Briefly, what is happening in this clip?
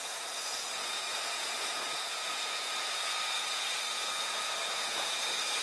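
Steady high-pitched jet turbine whine with a hiss, from jet aircraft running on a carrier flight deck.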